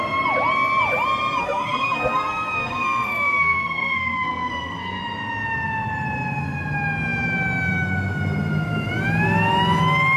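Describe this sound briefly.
Sirens of fire engines and an ambulance responding.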